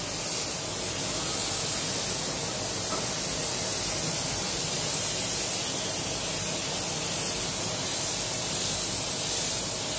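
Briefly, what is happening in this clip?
Air spray gun, an Iwata Supernova LS-400 at 1.8 bar with its controls fully open, hissing steadily as it sprays base coat, over the steady hum of the spray booth's fans.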